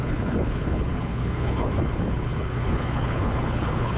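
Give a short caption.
Steady wind and road noise from a moving motorbike.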